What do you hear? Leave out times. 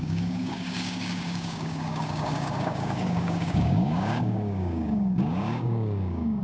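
1990 Buick's engine revving hard in the mud.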